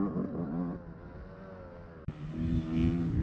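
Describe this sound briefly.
Honda CR125R two-stroke single-cylinder motocross engine ridden hard, its pitch repeatedly rising and falling as the rider opens and closes the throttle through the gears.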